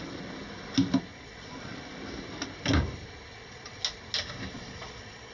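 A wooden drawer under a camper's oven slid open and pushed shut: a click, a pair of knocks about a second in, and a deeper thump about three seconds in. Two light clicks follow as the oven door is handled.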